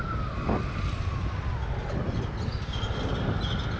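Motor vehicle running: a low, steady rumble with a high whine over it that sags slowly in pitch about halfway through.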